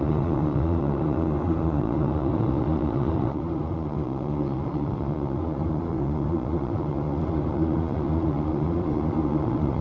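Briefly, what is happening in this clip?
Steady drone of jet engines and airflow heard inside the cabin of a Boeing 737-800 airliner, with a constant low hum.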